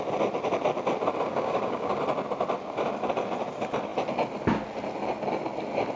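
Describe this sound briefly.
Copper coil alcohol jet stove burning steadily under an uncovered pot of water at a rolling boil, a continuous rushing noise. It is still running strongly just after the water has come to the boil.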